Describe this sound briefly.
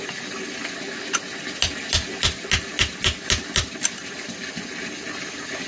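Small hammer striking the back of a machete blade to drive it into a green bamboo pole: sharp metal-on-metal taps in quick runs of three to nine, with short pauses between runs.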